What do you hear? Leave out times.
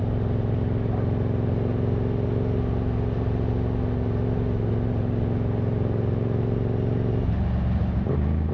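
Yamaha MT-07's parallel-twin engine running at steady cruising revs while riding.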